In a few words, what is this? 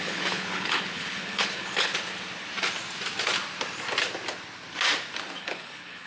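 knocking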